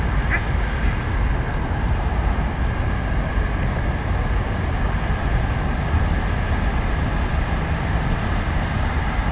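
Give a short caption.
Dogs at play giving a few short, scattered barks and yips.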